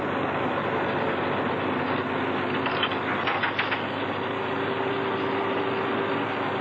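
Aerial tramway cabin running along its cable: a steady mechanical rumble with rushing air. A faint steady whine joins in about halfway.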